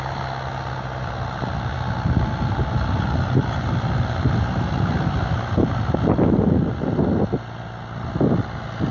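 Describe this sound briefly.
Mahindra Arjun Novo tractor's diesel engine running steadily while pulling a harrow.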